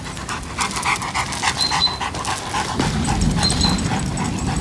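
A Dogo Argentino panting fast, a quick even run of short breaths, about six a second, that fades after about three seconds.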